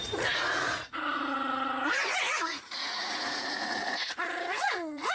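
Small dog growling and snarling, loud and nearly continuous, its voice sweeping sharply up and down a few times in the middle and near the end.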